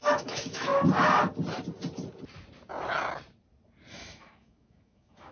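Fleece strips of a felt snuffle mat rustling as a hand scatters dry kibble into it, then a couple of short breathy sniffs and faint rustles as a cat noses into the mat.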